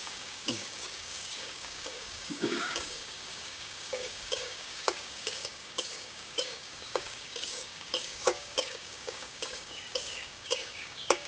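Food sizzling in a metal wok while a metal spatula stirs and scrapes it, with repeated sharp clinks of the spatula against the pan, coming faster in the second half. The sizzle drops away near the end.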